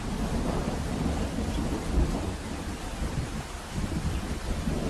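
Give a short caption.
Steady rain falling as an even hiss.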